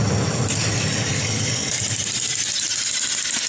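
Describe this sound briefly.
Battery-powered Plarail toy train engines running along plastic track: the small electric motor and gearbox give a steady whir with fast, fine clicking.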